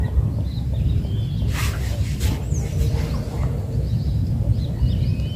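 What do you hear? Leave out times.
Campo flicker knocking its bill into a dead tree stump while working on a nest hole: a few sharp knocks.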